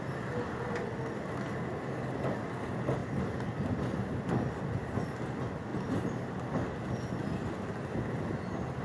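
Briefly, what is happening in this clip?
Railway coach wheels running on the rails across a riveted steel bridge.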